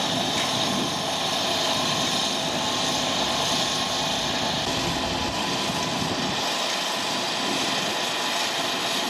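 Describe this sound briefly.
Construction machinery running at a building site.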